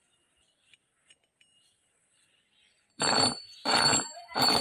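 Steel gears knocking against each other: about three seconds in, three metallic clanks in quick succession, each leaving a high ringing tone.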